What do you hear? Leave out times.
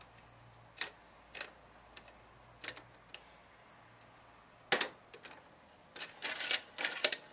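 Hard plastic clicking and clattering from a Bruder toy garbage truck's rear bin lifter and small toy bins being handled.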